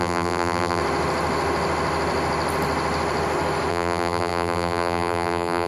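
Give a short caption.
Motor of a sawmill log deck and turner running steadily at a constant speed, an even drone that does not change in pitch or loudness.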